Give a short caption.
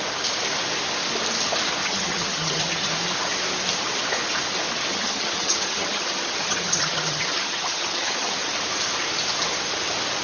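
Steady rain falling, with scattered sharp drips ticking through it.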